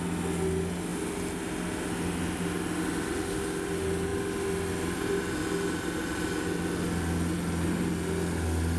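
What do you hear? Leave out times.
Gehl 6640 skid steer's diesel engine running steadily under throttle while the loader works and drives on gravel.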